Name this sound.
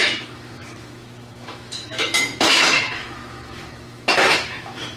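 metal clanking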